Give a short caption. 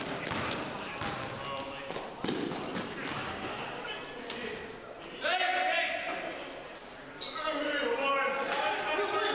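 Basketball game play in a gymnasium: a ball bouncing on the wooden court and off the backboard and rim, sneakers squeaking on the floor, and players calling out, all echoing in the hall.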